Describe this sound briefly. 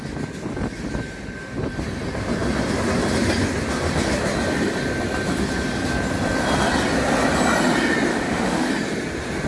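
A freight train's cars rolling past at a grade crossing, the wheels clacking over the rail joints.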